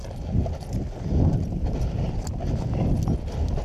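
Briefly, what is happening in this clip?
A hunter's footsteps thudding on a dirt track at a run, in a steady stride rhythm, picked up close by a body-worn camera.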